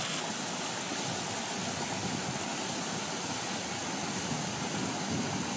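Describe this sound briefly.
Mountain stream and waterfall rushing over rocks, a steady loud wash of water.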